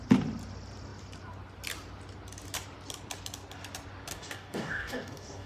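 Small, irregular clicks and crackles of plastic as prepackaged communion cups are handled and peeled open, with one louder knock about half a second in.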